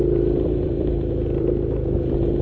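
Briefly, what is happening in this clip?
Honda NC700 motorcycle's parallel-twin engine running on a dirt track, its pitch rising and falling with the throttle, with a few knocks and clatter from the rough ground.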